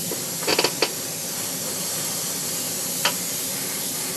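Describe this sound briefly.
Steady hiss of air from an airbrush spray-painting setup in a spray booth, running without a break.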